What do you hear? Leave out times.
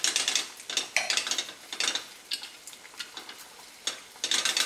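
Metal wire whisk beating quickly against a ceramic bowl, whisking olive oil into an egg and lemon dressing base.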